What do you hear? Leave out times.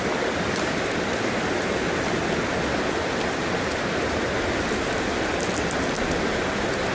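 River water flowing steadily.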